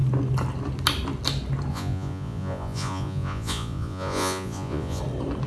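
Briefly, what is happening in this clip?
Close-up chewing and biting of dynamite shrimp, fried shrimp pieces coated in a creamy spicy sauce, with many short sharp mouth clicks throughout. A faint low hum comes and goes underneath.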